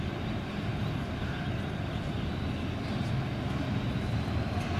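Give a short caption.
HGMU-30 class diesel-electric locomotive No. 8220 running steadily as it creeps up to the platform: an even, low engine rumble.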